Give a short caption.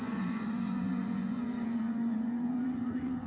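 Several autograss race cars racing on a dirt oval, their engines held at high revs in one loud, steady note.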